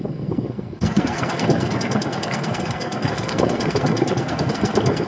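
Small sailboat's motor running under way at low speed, a fast, even chugging that comes in suddenly and loud about a second in.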